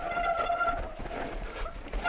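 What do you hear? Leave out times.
Mountain bike disc brakes squealing in a steady high tone while braking on a very steep descent. The squeal comes in several long stretches broken by short gaps, over the low rumble of tyres on the trail.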